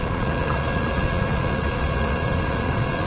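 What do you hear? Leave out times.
Steady hum of running ultrasonic lab equipment, an ultrasonic bath with a small water-circulation pump, carrying several steady tones.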